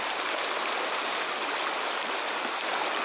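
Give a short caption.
Shallow river rushing steadily over rocks, with a few brief sharp sounds standing out.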